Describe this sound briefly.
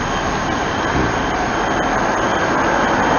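American bullfrog calling.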